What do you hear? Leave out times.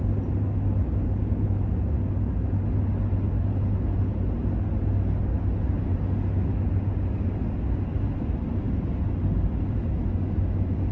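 Car cruising at motorway speed, heard from inside: a steady low rumble of tyre, road and engine noise with no changes.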